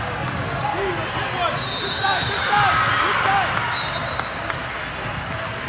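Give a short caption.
Basketball game on a hardwood court in a large gym: the ball dribbled and bouncing in many sharp strikes, under players and spectators calling out.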